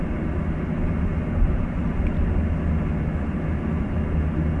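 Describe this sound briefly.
Steady low hum and hiss of room background noise, unchanging throughout.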